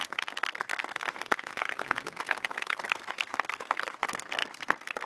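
Crowd applauding: many hands clapping in a dense patter that begins to thin near the end.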